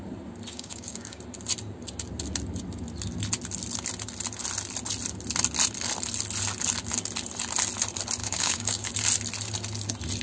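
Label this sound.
candy wrapper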